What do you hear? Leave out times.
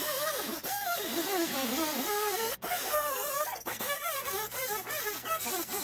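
Ingersoll Rand cut-off tool's abrasive cut-off wheel grinding through metal in a run of passes, its whine dipping and recovering again and again as the wheel is pressed into the cut and eased off.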